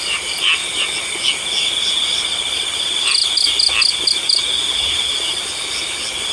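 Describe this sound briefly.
Night chorus of crickets trilling steadily.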